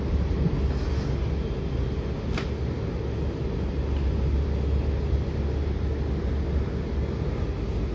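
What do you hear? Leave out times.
Inside a Washington Metrorail Silver Line train car running between stations.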